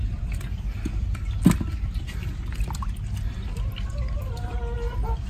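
Shallow water splashing and sloshing as a hand grabs at a fish, with scattered drips and one sharp splash or knock a little under one and a half seconds in, over a steady low rush of flowing water. A faint pitched call sounds in the background near the end.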